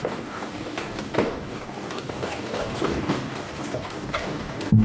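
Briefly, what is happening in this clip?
Cardboard boxes being slid and lifted out of a 3D printer's enclosure: cardboard scraping and rustling with small knocks.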